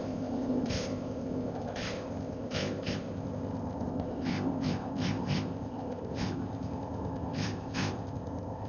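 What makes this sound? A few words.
car engine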